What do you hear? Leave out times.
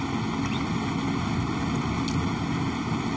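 Feet being washed by hand in a basin of water: faint, occasional small splashes and trickles over a steady room hiss.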